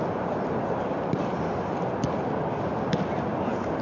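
Footballs being kicked during training: three sharp thuds, roughly a second apart, the first the loudest, over a steady open-air hiss.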